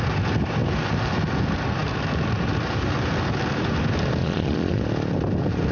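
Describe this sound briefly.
Motorcycle engine running steadily as the bike rides along in traffic, with a constant loud rush of road noise.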